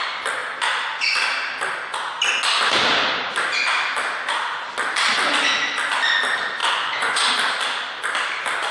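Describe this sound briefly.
Table tennis ball in a long rally.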